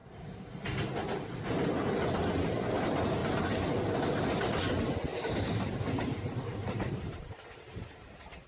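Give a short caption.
Kintetsu electric trains passing, their wheels clacking over the rail joints over a steady rumble.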